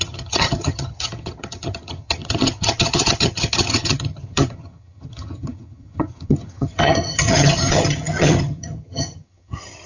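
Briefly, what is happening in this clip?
Metal parts of a chainsaw mill being handled and bolted together on a wooden workbench: long spells of rapid metallic clicking and rattling with scattered knocks.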